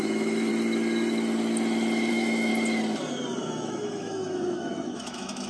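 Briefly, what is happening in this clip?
Challenger 1 tank engine sound played by a Clark TK80 sound module through the speaker of a 1/16 RC tank.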